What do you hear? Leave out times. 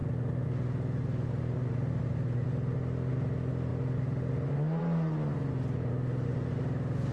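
Sea-Doo personal watercraft engine running steadily at low throttle.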